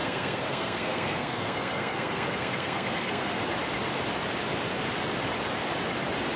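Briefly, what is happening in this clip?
Small waterfall: water rushing and splashing down over boulders in a loud, steady rush.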